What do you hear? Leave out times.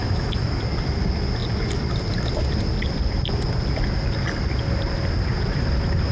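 Small scattered clicks and crackles of a skunk and a raccoon foraging in spilled birdseed and hulls, over a steady hiss and a thin, steady high-pitched tone.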